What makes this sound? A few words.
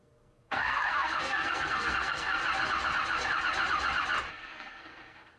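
starter motor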